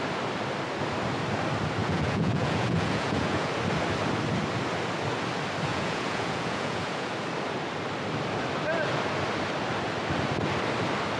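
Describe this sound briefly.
Mountain river rapids rushing steadily over rocks, with wind buffeting the microphone in low bumps.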